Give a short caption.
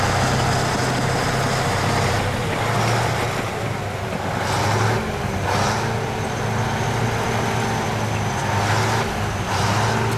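Engine of a tracked all-terrain carrier running at a steady pitch under load while towing an SUV, with repeated short bursts of harsher noise.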